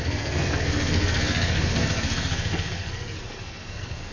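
A motor vehicle's engine passing on the road, a low rumble that grows louder over the first two seconds and then fades away.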